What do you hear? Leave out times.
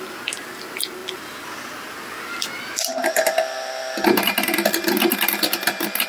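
Close-up kitchen prep sounds: sharp taps and clinks of glassware, plastic tubs and utensils against bowls.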